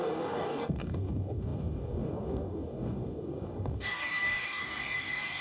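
Aircraft noise in three parts: a rushing roar for about a second, then a low rumble for about three seconds, then a steady high-pitched whine from about three and a half seconds in.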